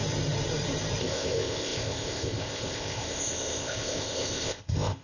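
Steady hiss of FM static from a tuner on a weak, faded Sporadic-E signal, with no programme audible. Near the end the hiss cuts out and two short loud bursts follow as the tuner is retuned.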